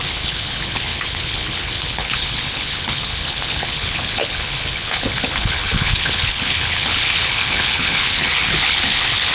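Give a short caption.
Shallots, garlic and chopped rat meat frying in lard in a pan: a steady sizzle with scattered sharp pops, stirred now and then with a few dull knocks.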